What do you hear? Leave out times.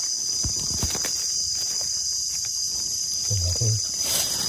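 Steady, high-pitched drone of insects in the forest.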